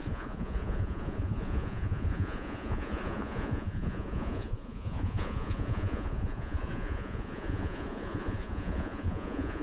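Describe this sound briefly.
Mountain bike descending a dirt singletrack at speed: a steady rush of wind on the microphone over the rumble of tyres on dirt and loose gravel, with frequent knocks and rattles as the bike jolts over bumps.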